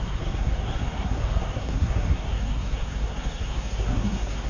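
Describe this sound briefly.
Motorcycle engine running steadily at low revs as the bike creeps forward at walking pace.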